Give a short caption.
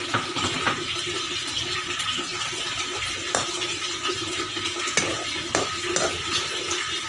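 Cubed pork cooking in a metal wok: a steady sizzle and bubble.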